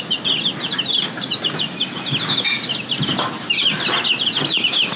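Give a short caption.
Chickens calling: many short, high-pitched calls overlapping without pause.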